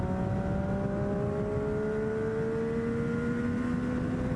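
Triumph Daytona 675 sportbike's inline-three engine pulling steadily in one gear, its pitch climbing slowly and evenly as the bike accelerates, with wind noise underneath.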